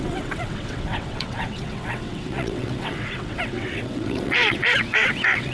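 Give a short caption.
Waterfowl calling from the water: short runs of rapid honking calls.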